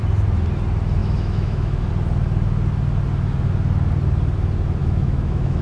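A steady low, droning hum like a motor or engine running, with an even rushing noise over it.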